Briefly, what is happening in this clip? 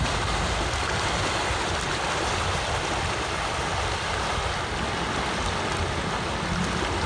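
Motor yacht cruising past: a low engine drone under wind on the microphone and small waves lapping.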